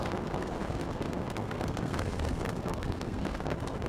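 Wind buffeting the microphone over open water: a steady low rumble with frequent short crackles.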